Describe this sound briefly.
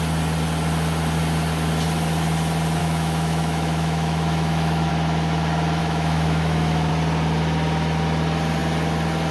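TimberKing 2000 bandsaw sawmill running steadily as its blade makes a slow cut through a poplar log.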